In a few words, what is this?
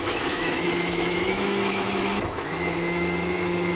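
mixer grinder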